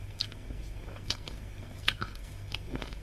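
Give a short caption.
Crunching and chewing of dry, uncooked basmati rice grains that have been dry-roasted and salted. Faint, irregular crunches run throughout.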